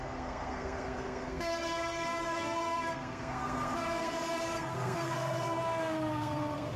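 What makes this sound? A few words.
diesel locomotive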